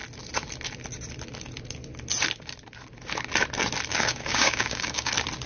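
Foil trading-card pack wrapper crinkling and tearing as it is pulled open by hand, with louder rips about two and a half and nearly four and a half seconds in.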